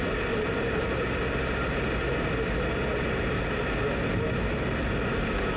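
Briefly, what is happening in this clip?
Steady hiss of CB radio static from a CRT 9900 receiver on SSB, mixed with road noise from the moving car. No readable signal comes through: the distant station calling back is too weak to make out.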